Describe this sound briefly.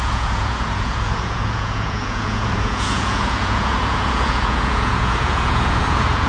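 Road traffic.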